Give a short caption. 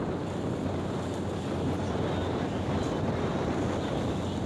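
Heavy wind buffeting the microphone over rough sea, with waves breaking and rushing white along a fishing boat's hull and a steady low hum from the boat underneath.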